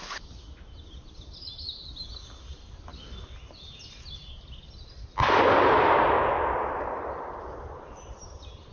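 A single shotgun shot a little past halfway, its report rolling away over about three seconds. Faint bird chirps come before it.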